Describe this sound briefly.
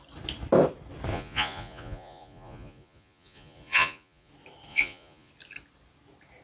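Cocktail glassware being handled at a counter: a few soft knocks.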